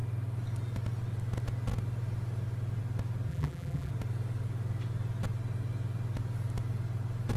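A steady low hum, with a few faint clicks and taps scattered through it.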